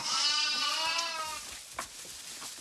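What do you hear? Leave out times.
Zwartbles lambs bleating repeatedly at bottle-feeding time.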